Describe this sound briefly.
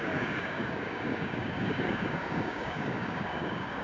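The four Lotarev D-18T turbofans of an Antonov An-124-100M run as the freighter taxis and turns onto the runway. The jet rumble is steady, with thin high whistling tones over it, and it grows slowly louder.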